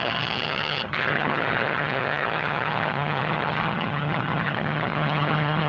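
Outboard motor running under a loud rush of wind and water; the engine note rises about four and a half seconds in. The sound cuts out for an instant about half a second in.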